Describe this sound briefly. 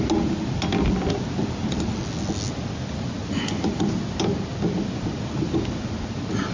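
Light, scattered clicks and taps of hand work on a hydraulic hose fitting at a bulldozer's lift ram.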